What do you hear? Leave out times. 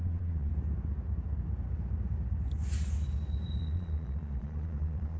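Two BNSF diesel locomotives leading a freight train, a steady low rumble as they approach.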